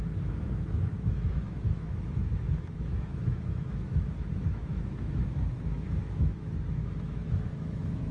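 Small aluminium motorboat's engine running steadily while under way, with wind buffeting the microphone in a constant fluctuating low rumble.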